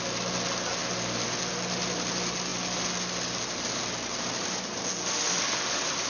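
Vincent VS8 8-inch shredder running under load on soaked raw pistachios, its electric motor humming steadily under a dense grinding hiss of shells and nuts being shredded. The hum changes about three and a half seconds in, and the shredding hiss is at its loudest a second or two later.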